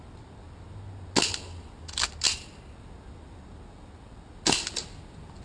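Gas airsoft race pistol firing: two sharp shots about three seconds apart, the first followed by two lighter pops and the second by faint clicks. The gun is nearly out of gas.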